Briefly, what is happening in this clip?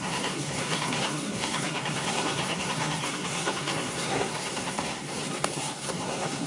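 Stick (arc) welding: the electrode's arc crackling and sizzling steadily over a low hum while a steel bracket is welded to the steel tank shell.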